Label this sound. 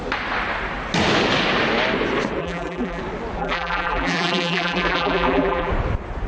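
bang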